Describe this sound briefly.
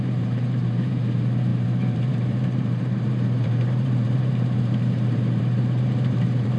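Case International 1680 Axial-Flow combine harvesting soybeans: a steady, deep diesel engine drone under a broad mechanical rush, growing gradually louder as the machine comes closer.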